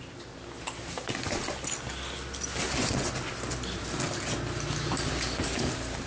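Pet capuchin monkeys moving about on a person, making small animal sounds amid scattered rustles and clicks.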